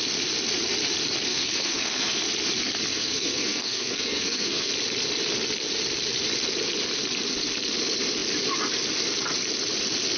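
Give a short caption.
Whole striped red mullet deep-frying in hot oil in a steel wok: a steady sizzle.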